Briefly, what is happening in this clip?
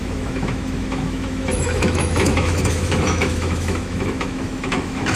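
Komatsu hydraulic excavator working.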